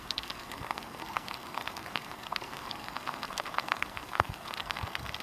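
Rain falling on a river's surface: a steady hiss scattered with many small drop ticks.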